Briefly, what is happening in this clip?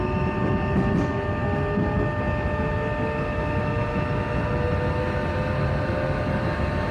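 Tokyo Metro 03 series subway car under chopper control accelerating. The traction motor whine climbs steadily in pitch over steady high chopper tones, the sound known as the 'violin chopper'.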